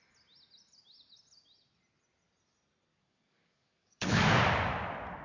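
A single shot from a Pedersoli side-by-side muzzleloading shotgun about four seconds in: a sudden loud report that dies away slowly over the next second and more. Before it, a small bird sings a quick run of high descending chirps.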